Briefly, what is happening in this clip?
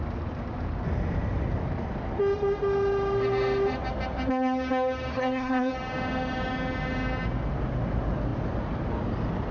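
Lorry horns sounding as trucks drive past.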